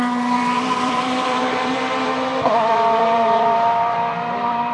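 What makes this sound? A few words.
rally car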